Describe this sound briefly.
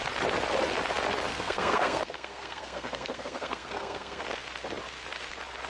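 Film projector running.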